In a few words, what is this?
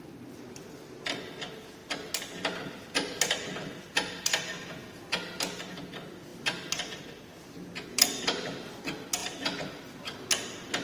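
pedal installation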